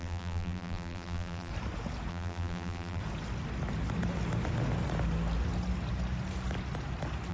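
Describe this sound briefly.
Steady rushing of running water.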